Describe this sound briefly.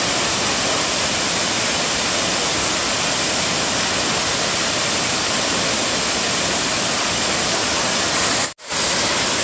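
Waterfall pouring over a rock ledge into a pool: a steady rush of falling water.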